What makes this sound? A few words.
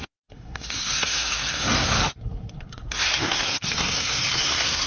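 sizzling food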